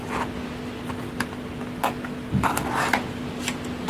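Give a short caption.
Small cardboard surprise box being opened by hand.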